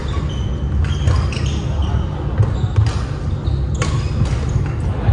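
Badminton rackets hitting shuttlecocks in several games at once, sharp hits about every second, with short sneaker squeaks on the wooden court floor in between. A steady low hum runs underneath.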